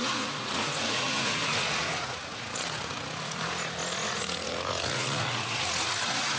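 Enduro dirt-bike engines revving hard under load on a steep muddy climb, the pitch rising and falling in repeated surges over a steady rushing noise.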